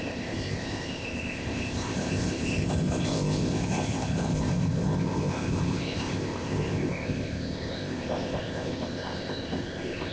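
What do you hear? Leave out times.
Freight train tank cars rolling past: a steady rumble of steel wheels on the rails.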